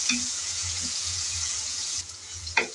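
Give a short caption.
Sliced onion and garlic sizzling in hot oil in a metal kadai, stirred with a wooden spatula that scrapes and knocks against the pan now and then.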